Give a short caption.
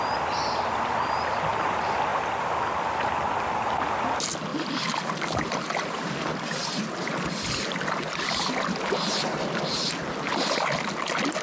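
River rapids rushing steadily.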